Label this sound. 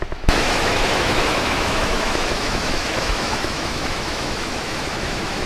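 waterfall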